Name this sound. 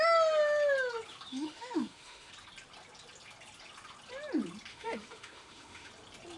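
toddler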